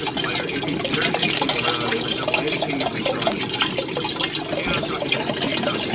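Water splashing and dripping in a bucket lined with a mesh bubble-hash filter bag, a steady patter of small splashes and drips.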